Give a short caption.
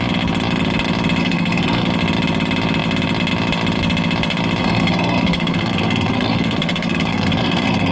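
ESP 34 two-stroke petrol engine in an RC truck idling steadily on its first start. It runs rich and a little rough, still burning off the oil from assembly.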